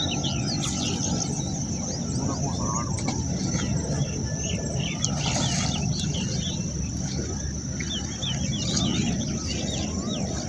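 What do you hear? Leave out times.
Many birds chirping, with short, quick calls scattered throughout, over a steady high-pitched whine and a low steady rumble.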